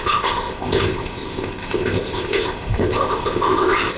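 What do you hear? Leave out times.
Steel spoon stirring and scraping thick grated-carrot halwa around a large aluminium pot.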